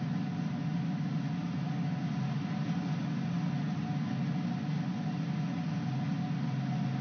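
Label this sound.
launch pad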